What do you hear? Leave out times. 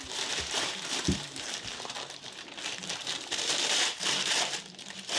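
Plastic wrapping crinkling and rustling as it is pulled off a roof bar, swelling and easing several times, with a few sharp knocks.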